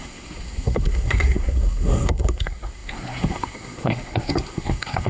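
Underwater sound of a scuba diver's exhaled breath: a burst of bubbles rumbles past the camera for a couple of seconds, followed by scattered clicks and crackles.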